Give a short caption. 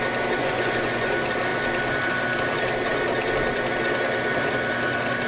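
Victor engine lathe running steadily with a high whine, spinning a small steel shaft.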